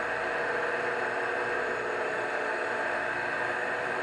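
Rotary floor polishing machine running steadily on a terrazzo floor, a constant whirring hum.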